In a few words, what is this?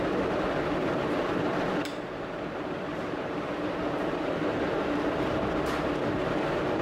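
spoon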